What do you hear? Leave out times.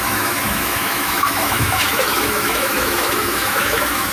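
Water running and splashing steadily in a filled bathtub.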